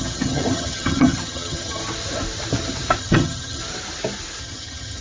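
Green peas and corn sizzling in a frying pan while a spatula stirs them, with a few sharp clacks of the spatula against the pan. The loudest clack comes about three seconds in, after which it is only the sizzle.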